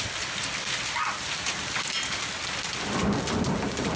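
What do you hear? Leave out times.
A hailstorm with heavy rain pouring steadily onto pavement, lawn and parked cars, and scattered sharp ticks of hailstones striking.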